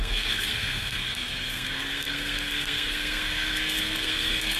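Arctic Cat snowmobile engine running at a steady trail cruise, with track and wind noise. The engine note eases slightly about a second in, then slowly climbs again.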